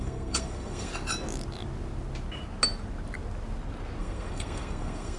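Ceramic coffee cups clinking lightly against saucers in a quiet café, several scattered clinks with the sharpest about two and a half seconds in, over a low steady hum.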